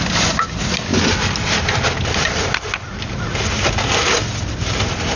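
Metal tools and parts clicking and clinking against an engine's harmonic balancer, over rustling handling noise; the sharpest click comes nearly three seconds in.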